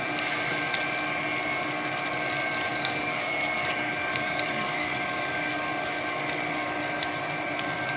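A steady mechanical hum with several held tones, unchanged as the last HO-scale coal hoppers roll past and clear the track. Scattered light clicks come from the model wheels over rail joints.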